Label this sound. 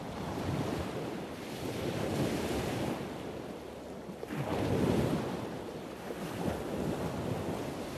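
wind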